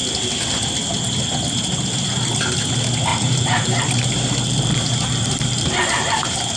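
Workbench room tone: a steady hiss and low hum with a faint high-pitched whine. A few faint short sounds come in the middle and again near the end, and there is one sharp click a little past halfway.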